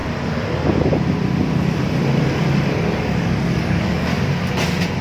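Rilon Cut 40 inverter plasma cutter switched on and idling: its cooling fan runs with a steady whir and a low hum.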